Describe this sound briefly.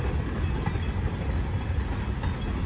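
Great Lakes Central Railroad freight cars rolling past close by, their wheels rumbling steadily on the rails.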